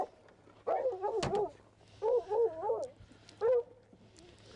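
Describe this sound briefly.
Hunting hounds giving short, warbling yelps and whines in quick bunches, the excited noise of hounds collared up and waiting to be let loose on a track.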